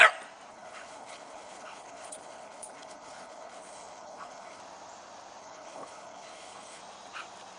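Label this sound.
dog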